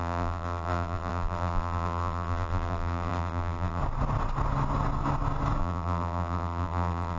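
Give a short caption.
Porsche 944 Spec race car's four-cylinder engine running under load at track speed, heard from inside the cockpit. The engine note is steady with slow rises and falls in pitch as speed changes.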